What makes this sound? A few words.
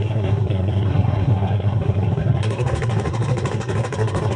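truck engine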